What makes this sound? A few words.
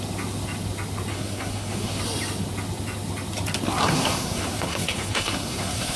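gramophone motor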